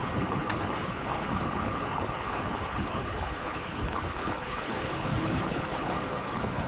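Toyota Tacoma's tyres rolling slowly over a dirt and gravel trail, a steady crunching, rustling noise.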